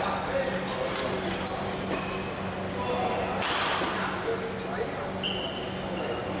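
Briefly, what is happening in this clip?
Badminton rally in a large hall.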